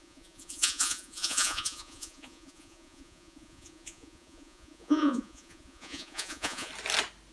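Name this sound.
chewing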